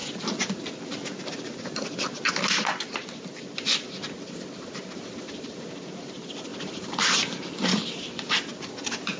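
A dog working a treat puzzle toy, nosing and pawing its sliding pieces to uncover treats: a handful of scattered sharp clicks and knocks over a quiet background.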